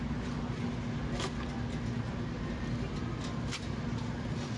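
Steady mechanical hum from supermarket refrigerated display cases and ventilation, with a constant low tone. A couple of light clicks come from meat packages being handled.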